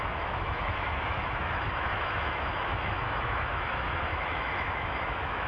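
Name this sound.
jet engine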